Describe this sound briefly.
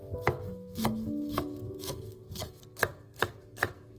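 Chef's knife chopping curly parsley on a wooden cutting board.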